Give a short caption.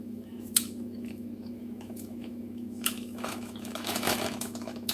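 Chewing with small clicks.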